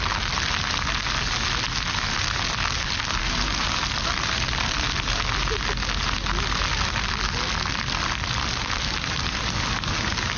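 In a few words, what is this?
fountain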